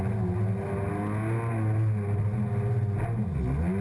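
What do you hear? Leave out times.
A personal watercraft or boat engine running at speed close to the microphone, its pitch wavering up and down, with a steady rush of wind and water.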